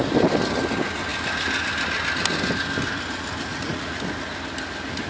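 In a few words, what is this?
diesel locomotive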